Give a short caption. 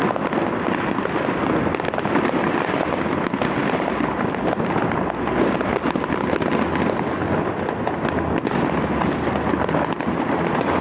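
Fireworks and firecrackers going off in many places at once: a dense, unbroken crackle of pops and bangs, with no single burst standing out.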